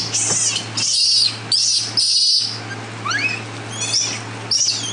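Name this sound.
animal calls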